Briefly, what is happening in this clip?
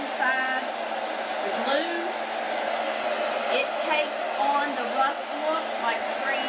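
Handheld hair dryer running steadily on a loud, even blow.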